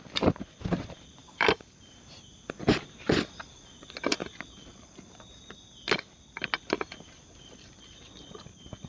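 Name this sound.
camp table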